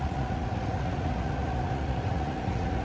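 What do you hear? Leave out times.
Steady machinery hum of commercial kitchen equipment running, with a low drone and a constant mid-pitched whine on top.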